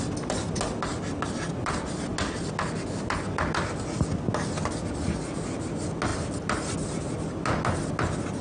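Chalk writing on a blackboard: sharp, irregular taps and short scrapes as each letter is stroked on, a few per second with a brief pause midway.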